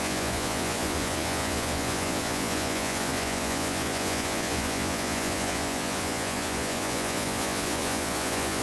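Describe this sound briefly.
Iguazu Falls: a large waterfall's steady rushing roar, a dense, unbroken noise of falling water with a deep low rumble underneath.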